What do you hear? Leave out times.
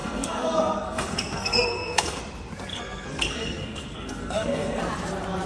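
Badminton-court sounds in an echoing sports hall: sharp taps and short high sneaker squeaks on the court floor, over a murmur of voices from around the hall.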